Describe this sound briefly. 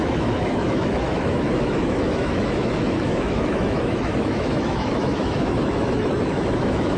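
Large stadium crowd cheering in a steady, unbroken roar.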